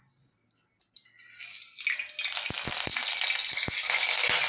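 Black cumin and green chillies hitting hot mustard oil in a steel kadai. After about a second of near silence a loud sizzle builds and holds, with several sharp spitting pops: the tempering (phoron) of the curry.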